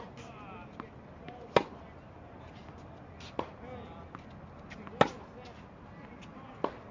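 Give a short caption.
Tennis rally on a hard court: sharp pops of the ball off racket strings and the ball bouncing on the court.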